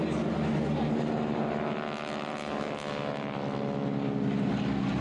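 Radial engines of two Boeing Stearman wingwalking biplanes running as the pair fly past in formation, a continuous propeller-aircraft drone.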